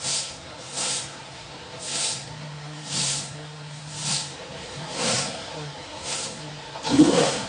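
Chevrolet Cruze fitted with aftermarket Stivo headers and its stock resonator and muffler, heard at the exhaust: the engine idles steadily, then is revved a few times from about halfway, the loudest revs near the end. A short hiss repeats about once a second.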